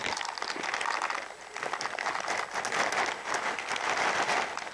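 Close rustling and crinkling with dense fine crackles, from guinea pigs rummaging and eating in a food bowl among loose hay.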